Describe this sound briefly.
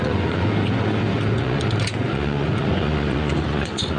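A steady engine hum from a nearby running motor vehicle, with a few light clicks.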